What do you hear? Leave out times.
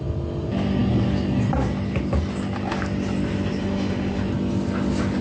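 Water running into a stainless steel pot of beef bones in two pours.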